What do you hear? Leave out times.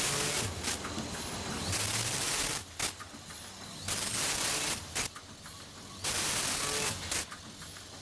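Vertical film-pulling packaging machine running through its cycles.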